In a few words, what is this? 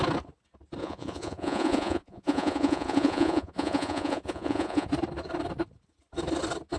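power tool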